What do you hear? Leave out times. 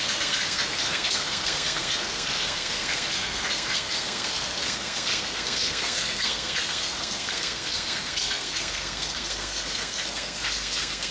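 Heavy rain falling on foliage, a dense steady hiss with many individual drops ticking on the leaves close by. It grows slowly quieter as the downpour eases.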